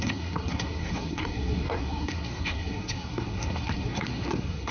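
Tennis rally: sharp knocks of racket strings striking the ball and the ball bouncing on a hard court. The loudest knock is about two seconds in, and several more follow in quick succession near the end.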